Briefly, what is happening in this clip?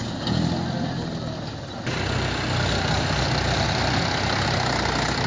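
Diesel tractor engines running steadily. First a John Deere tractor pulls a rear blade through mud.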